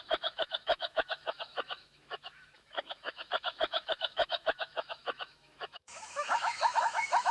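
Kangaroo clucking: a rapid series of short clicking calls, several a second, in two runs with a brief pause between them. About five and a half seconds in, a different, louder pulsed animal call takes over.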